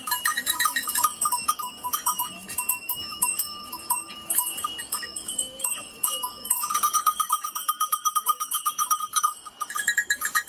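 Bells on a flock of sheep and goats clanking rapidly and irregularly as the animals walk. Several bells of different pitches ring at once.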